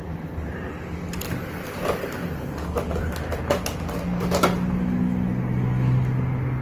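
Several light clicks and taps of hard plastic as a small PVC figure is set down and a face plate is taken out of a clear plastic blister tray, over a low steady hum. The clicks bunch up in the middle and stop about two-thirds of the way in.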